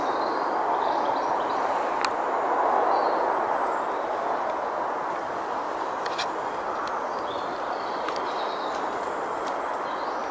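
Woodland ambience: small birds chirping here and there over a steady background rush, with a few short sharp clicks.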